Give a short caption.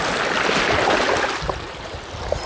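Small waves lapping at the shoreline and washing over horseshoe crab shells, the wash swelling and ebbing, with a few faint clicks.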